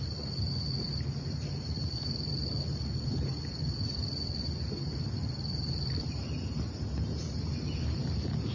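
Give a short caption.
Insects buzzing in a steady high chorus.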